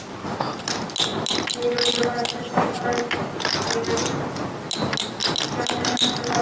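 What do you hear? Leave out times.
Poker chips clicking faintly and irregularly as they are riffled and shuffled between fingers, a continual run of small sharp clicks.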